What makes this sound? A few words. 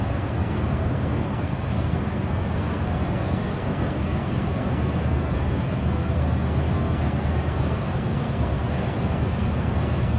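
ship engine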